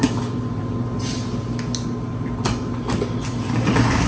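A few light clicks and a brief rustle of plastic snack containers being handled, over a steady low hum.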